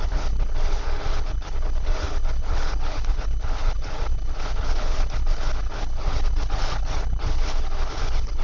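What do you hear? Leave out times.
Steady engine drone and low road rumble inside the cab of a large vehicle driving at a constant speed.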